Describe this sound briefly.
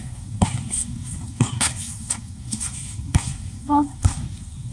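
A volleyball being bounced and hit on a hard outdoor court: about ten sharp, irregularly spaced smacks between rallies, with brief voices of players in between.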